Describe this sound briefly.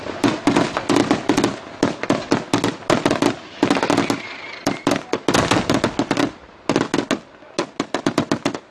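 Daytime fireworks display: aerial shells bursting in coloured smoke.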